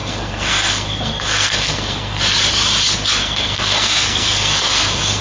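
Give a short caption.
Steel trowel and scraper spreading and smoothing wet screeding mix across a wall: a run of irregular scraping strokes, blade on coat, with two tools working at once.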